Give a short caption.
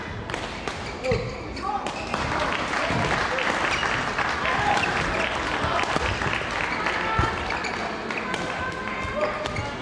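Badminton play echoing in a large sports hall with several courts in use: sharp racket hits on the shuttlecock and footfalls on the court, with shouts and voices of players.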